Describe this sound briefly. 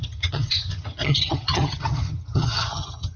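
Gloved hands handling small plastic spring clips and paper.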